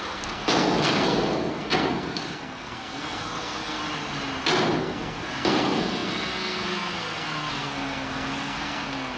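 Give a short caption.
McNeilus front-loader garbage truck lifting a steel dumpster over its cab and emptying it. The diesel engine revs up and down several times to drive the hydraulic arms, with loud bangs and clangs as the bin knocks and its contents drop into the hopper.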